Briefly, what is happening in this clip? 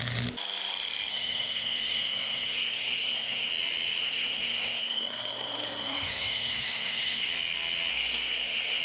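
Angle grinder grinding welds on a bent steel-rod frame, a steady high whine.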